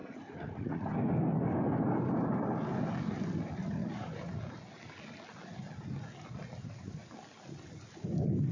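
Heavy rainstorm: a steady downpour with two loud rushing surges, one about half a second in and another near the end.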